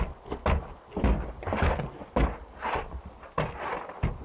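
Snow shovel chopping and scraping at frozen snow on a skate ramp's deck: a series of irregular knocks and thuds, roughly two a second.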